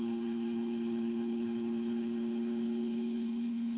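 Two steady pure sine tones, 232 Hz and about 349 Hz, from a phone oscillator app played together through a small speaker with a balloon membrane. Near the end the higher tone creeps slightly up in pitch, toward about 364 Hz.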